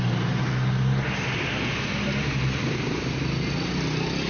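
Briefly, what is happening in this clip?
Motor vehicle engine running steadily close by, a low even hum, over general street traffic noise.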